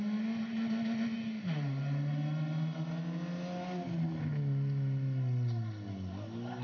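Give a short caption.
Peugeot 206 rally car engine revving hard through its gears on a special stage, its pitch climbing and falling again and again as it comes closer and louder.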